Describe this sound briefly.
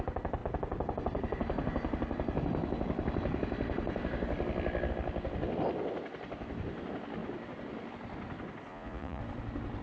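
Firefighting helicopter flying past, its main rotor making a fast, even chop.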